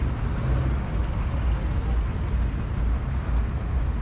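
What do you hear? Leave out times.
Steady road traffic noise with a continuous low engine rumble.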